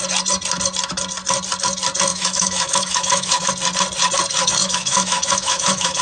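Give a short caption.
Hacksaw cutting through a metal plate clamped in a vice, in quick back-and-forth strokes.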